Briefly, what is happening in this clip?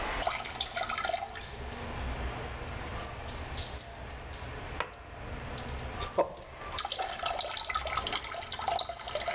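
Water squirted from a plastic water bottle, splashing onto a tile floor and into toilet-bowl water, like a urine stream. A couple of sharp clicks stand out.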